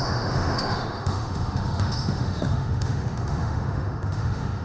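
Basketballs bouncing on a gym floor in scattered knocks, with short high squeaks of sneakers and a steady background din of players on the court.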